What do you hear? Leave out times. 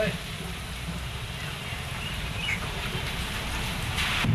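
Onions, peanuts and green chillies with turmeric and chilli masala sizzling in oil in an iron kadhai.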